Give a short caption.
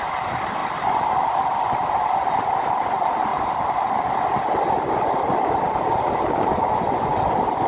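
Broad-gauge commuter train running on ballastless slab track along an elevated viaduct, heard from the coach doorway: a loud, continuous rumble of wheels on rail with a steady ringing hum.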